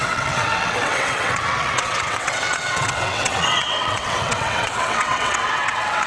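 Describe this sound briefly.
Volleyball match play on a hardwood gym floor: the ball bouncing and being struck, sharp clicks and knocks throughout, with girls' voices calling out.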